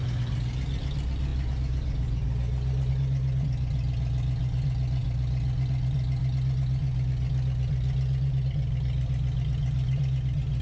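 1965 Ford Mustang GT's V8 idling steadily, freshly started, through a newly installed Magnaflow dual exhaust.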